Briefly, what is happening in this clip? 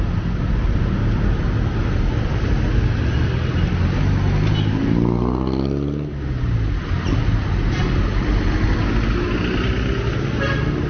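City street traffic.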